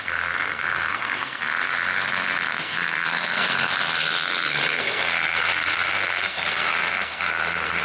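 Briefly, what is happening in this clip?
Bachmann HO scale model diesel freight train running on its track: a steady whir from the locomotive motor and rolling wheels, with irregular clicks as the wheels cross rail joints.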